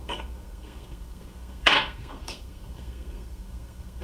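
Fly-tying thread and tools handled at the vise: a sharp click about two seconds in and a fainter one half a second later, over a low steady hum.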